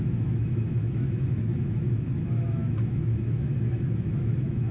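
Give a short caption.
Boeing 777-300ER cabin noise heard from a window seat: a steady, low rumble of the GE90 engines and airflow during the descent on approach.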